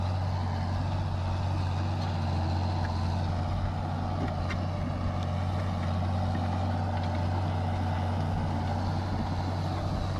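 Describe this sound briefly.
Ursus 1224 tractor's diesel engine running steadily under load while pulling a disc harrow through stubble.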